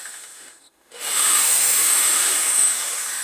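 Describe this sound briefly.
Corded jigsaw cutting through plywood, running steadily with a high whine.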